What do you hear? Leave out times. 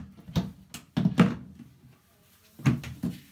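Irregular knocks and thumps of a white wall-hung bathroom cabinet being shifted by hand and settled on its hanging hooks, knocking against the tiled wall. There are about a dozen.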